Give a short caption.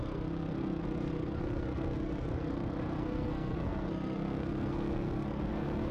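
Dirt bike engine running steadily while riding, its pitch stepping up and down slightly with the throttle, over constant low rumbling noise.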